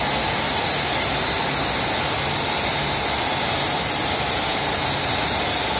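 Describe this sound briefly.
Vertical form-fill-seal packaging machine running with a steady, loud mechanical noise, bagging 2.5 kg milk packs.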